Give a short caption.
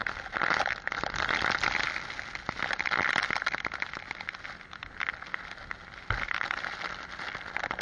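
Hurricane wind driving heavy rain against the camera: a dense crackle of raindrops striking the lens and housing, swelling and easing in gusts.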